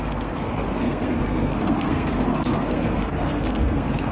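Otter chewing a quail egg: a run of small, irregular clicks and smacks from its mouth, with one louder click a little past halfway.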